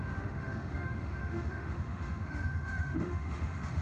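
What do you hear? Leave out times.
Freight train of covered hopper cars rolling past: a steady low rumble of steel wheels on rail, with rapid clicking as the wheels cross rail joints.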